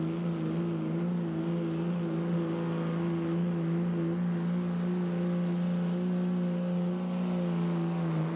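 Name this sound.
diesel truck engine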